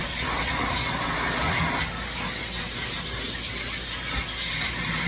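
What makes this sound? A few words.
blow dryer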